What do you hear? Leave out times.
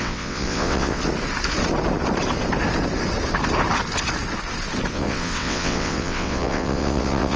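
Wind rushing over the microphone as a Specialized Turbo Levo e-mountain bike rolls along a rocky trail, with many small clatters and knocks from the tyres and bike.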